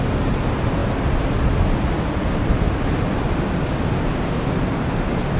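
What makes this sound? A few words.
rushing noise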